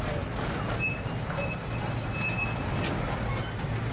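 Miniature train running along its track, heard from aboard the passenger car: a steady rumble with a few sharp clicks of the wheels and several short, faint high squeaks.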